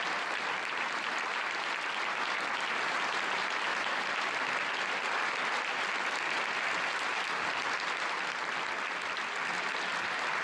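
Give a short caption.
A large audience applauding steadily.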